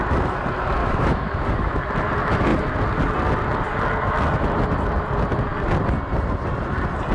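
Wind rushing and buffeting over the microphone of a camera on a moving e-bike: a loud, steady rumble that flutters in level.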